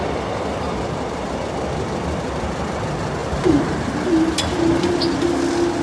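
Steady background rumble. About four seconds in, a level crossing barrier's drive starts with a short gliding tone that settles into a steady hum as the barrier booms rise, with a sharp click shortly after.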